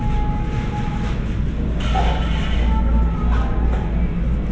Cumberland Pkwy SE, Atlanta, GA, USA - Willys Mexican Grill
The ambience of a Mexican restaurant. Kitchen sounds, people ordering, crinkling of paper bags, etc. The restaurant was less busy than usual due to covid restrictions, and there was only one person dining in.
[Tascam DR-100mkiii & Roland CS-10EM binaural earbuds]
Georgia, United States, 10 January 2021